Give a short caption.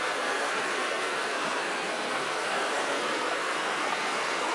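Small Gulf of Mexico waves washing in shallow surf, with wind blowing on the microphone.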